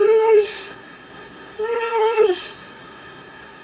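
A cat meowing twice: two drawn-out calls about a second and a half apart, the second longer and dropping in pitch as it ends.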